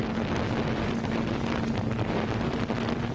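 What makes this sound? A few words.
drone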